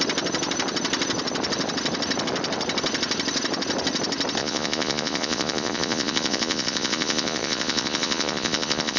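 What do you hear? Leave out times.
Pneumatic down-the-hole hammer of a tracked pile-driving rig boring into the ground: rapid, steady hammering that goes on without a break.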